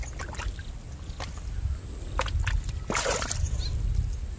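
Hands sloshing and groping through shallow muddy water for catfish, with a few short splashes, the loudest about three seconds in, over a low steady rumble.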